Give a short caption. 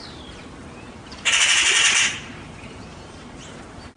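Eurasian magpie chattering.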